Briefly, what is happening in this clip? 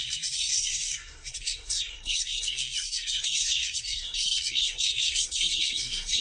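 Dense, continuous chatter of many caged lovebirds: overlapping high-pitched chirps and squawks with no break.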